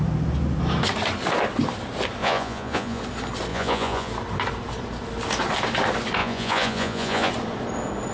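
Irregular clicks and rustles, like things being handled or clothing shifting, scattered over several seconds after a low hum stops about a second in.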